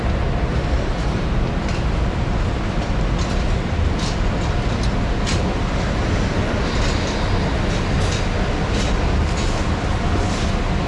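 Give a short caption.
Steady low rumble of a large store's background noise, with scattered light clicks and rustles.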